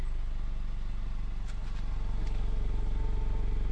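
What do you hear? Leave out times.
Kia Sonet 1.2-litre four-cylinder petrol engine heard at the exhaust, starting up and idling steadily.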